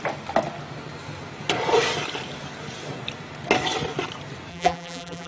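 Cut potatoes added to a simmering curry in an aluminium pot and stirred in with a metal ladle: about five short sloshing strokes of liquid, over a low steady hum.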